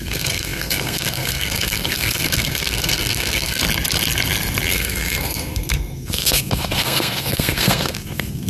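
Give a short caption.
Water splashing and sloshing at the bank edge as a catfish is brought in and landed, with many sharp knocks and rustles from handling.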